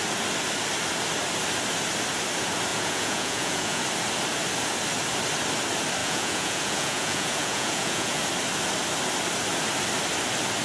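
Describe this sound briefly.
Pliva waterfall at Jajce: a large cascade of river water falling steadily, an unbroken, loud rush.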